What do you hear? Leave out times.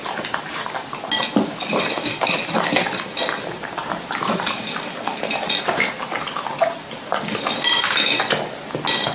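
French Bulldog eating from a dish: faint chewing with scattered small clicks and clinks against the plate.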